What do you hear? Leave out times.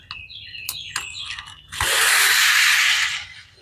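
Birds chirping.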